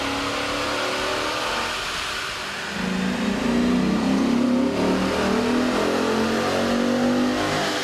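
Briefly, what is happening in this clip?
Chrysler 300C's Hemi V8 revving up under load on a chassis dynamometer, in two pulls with the pitch climbing through each. The first pull is with the stock air intake.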